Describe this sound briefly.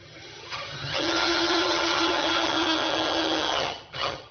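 Cordless drill running into wood.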